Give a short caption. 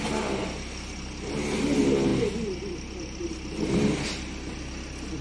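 An engine running and revving up and down in spells, with two short scrapes of shovels working soil and rubble.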